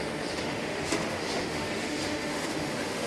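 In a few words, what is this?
hydraulic elevator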